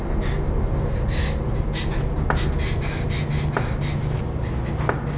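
A woman's quick, hushed breaths, coming about twice a second, over a low steady drone, with a few faint sharp clicks.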